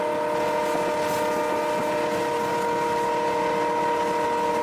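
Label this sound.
train horn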